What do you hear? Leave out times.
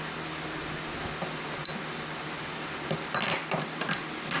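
Steel pinball playfield mount brackets being handled and set down on a wooden workbench: a few scattered metal clinks and light knocks.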